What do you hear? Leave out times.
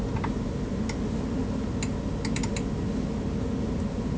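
Scattered sharp clicks of a computer mouse and keyboard.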